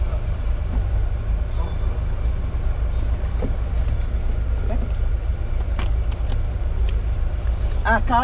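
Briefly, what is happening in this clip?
Piaggio Porter minivan's engine running steadily, a low rumble heard from inside the cab.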